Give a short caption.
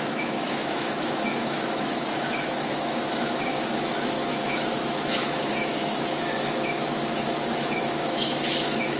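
Induction heater running while a 3/4-inch mild steel bar heats to forging temperature in its copper coil.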